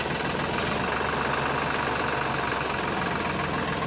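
Tractor engine running steadily: a dubbed engine sound for a toy tractor.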